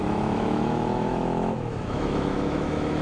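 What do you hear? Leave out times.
Aprilia RS 125's single-cylinder four-stroke engine pulling away from a standstill.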